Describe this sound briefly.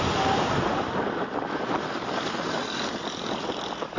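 Road traffic noise.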